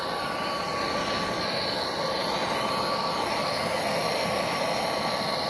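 Handheld gas torch burning steadily: an even, unbroken hiss with a faint steady whistle-like tone, as its flame heats a seized bolt in an engine casting to free it.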